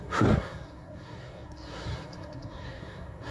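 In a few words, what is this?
breathing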